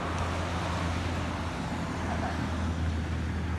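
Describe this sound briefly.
Steady low hum of a motor vehicle's engine running, with road-traffic noise.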